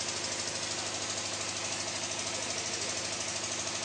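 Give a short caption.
Four-stroke single-cylinder diesel engine running steadily on a test rig, at an even pace with no change in speed or loudness.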